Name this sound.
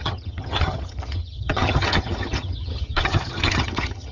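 hand tool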